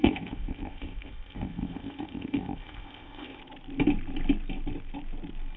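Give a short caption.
Rowing strokes of a single racing scull.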